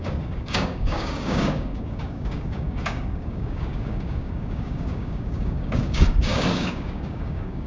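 Hand tools and metal parts clanking and scraping as parts are worked loose on a vintage tractor: a few sharp clanks and two longer rasping scrapes, about a second in and about six seconds in, over a steady low rumble of wind.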